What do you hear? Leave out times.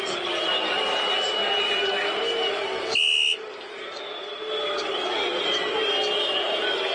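Continuous voices, a dense steady layer throughout.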